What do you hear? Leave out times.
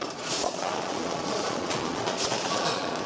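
Hand tools clicking and plastic and metal parts clattering as a pachinko machine's frame is taken apart, over a steady workshop din.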